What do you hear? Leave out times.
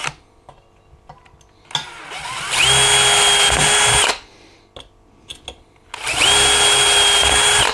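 Cordless DeWalt 18V drill with a 1.5 mm high-speed metal bit drilling out small holes in a sheet-metal equipment bin. It runs in stop-start goes.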